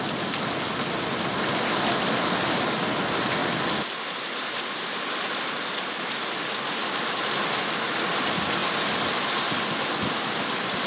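Heavy rain in a thunderstorm downpour, falling steadily and streaming off a roof edge. About three and a half seconds in, the deeper part of the rain sound drops away.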